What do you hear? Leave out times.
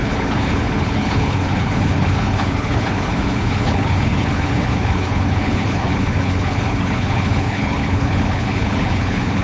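Cessna 150's four-cylinder Continental O-200 engine and propeller droning steadily in cruise flight, heard from inside the cockpit.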